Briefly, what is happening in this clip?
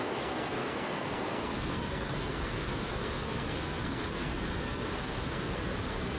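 Steady rush of water from Iguazu Falls and the rapids above it, a dense unbroken roar of falling and racing water.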